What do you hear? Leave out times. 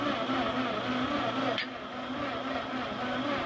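Ford 8N tractor's starter cranking the four-cylinder flathead engine without it firing.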